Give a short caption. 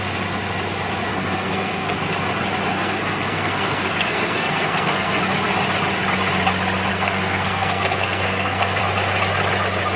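Kubota DC-70 combine harvester running steadily as it works through a rice field: a constant diesel engine hum under the noise of its cutting and threshing machinery.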